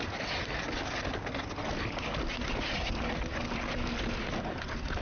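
Mountain bike rolling down a rough dirt trail: tyres crunching over dirt and rock under a steady rushing noise, with many small knocks and rattles from the bike.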